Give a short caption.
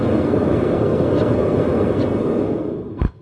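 A steady roar, like a forge burner, with quick light ringing metal taps over it, as the hot sword blade is worked on the anvil.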